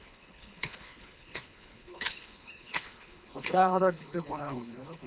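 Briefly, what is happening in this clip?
Steady high-pitched insect drone.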